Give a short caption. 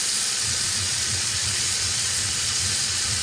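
Compressed-air hiss from a Fog Buster mist-coolant nozzle over a Tormach 440 CNC mill running as a 1/8-inch end mill opens up a hole in hardened S7 tool steel.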